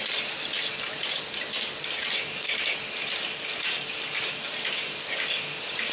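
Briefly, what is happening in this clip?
Bull terrier licking a cat's fur: quick, irregular wet clicks and smacks of the tongue.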